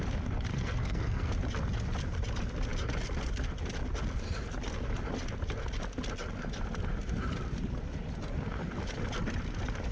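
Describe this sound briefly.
Mountain bike being ridden over a rough trail: a steady rush of tyre and wind noise with frequent clattering knocks and rattles from the bike.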